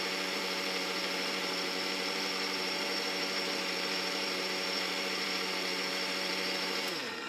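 Electric mixer grinder running steadily with its large stainless-steel jar, whipping curd smooth. The motor cuts off about six and a half seconds in and its whine winds down, followed by a single click.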